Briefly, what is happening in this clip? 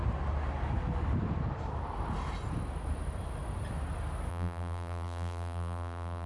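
Loaded coal hopper cars of a long freight train rolling past.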